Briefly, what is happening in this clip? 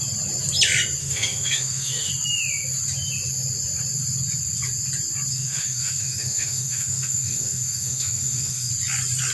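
Birds chirping over a steady high-pitched insect drone.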